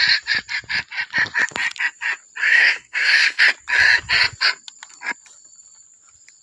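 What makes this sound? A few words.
junglefowl call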